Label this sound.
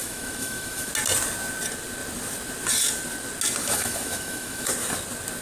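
pot and utensil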